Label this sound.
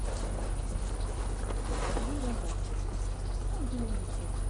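background hum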